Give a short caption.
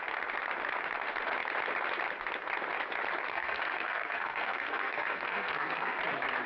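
A long, steady round of applause from a large audience.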